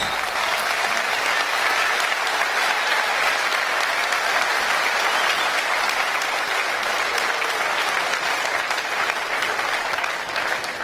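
Arena crowd applauding steadily, easing off slightly near the end.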